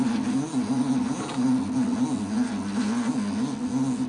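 Motor of a home-built Arduino rotary indexer running as it turns the table through its rotation against a stationary drive belt. It makes a steady hum whose pitch wobbles up and down.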